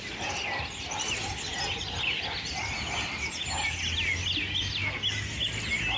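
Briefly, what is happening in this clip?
Many small birds chirping in a dense, faint chorus over a low steady rumble.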